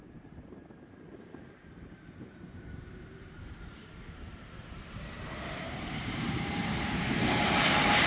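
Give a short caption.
Airbus A220's Pratt & Whitney geared turbofan engines as the jet moves past on the ground: the jet noise.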